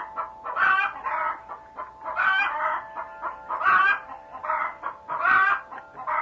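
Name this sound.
chicken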